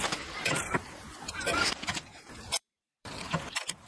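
Steel rule and combination square clinking and scraping against the steel uprights and twisted rebar as they are set in place: a few bursts of light metallic clicks. The sound drops out to total silence for a moment about three seconds in.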